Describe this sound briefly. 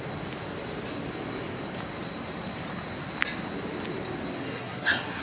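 Steady outdoor city-park ambience of distant traffic and people.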